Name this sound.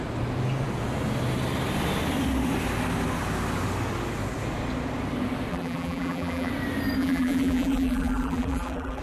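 traffic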